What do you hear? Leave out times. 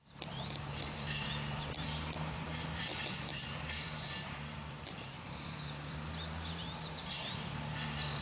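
A dense chorus of cicadas.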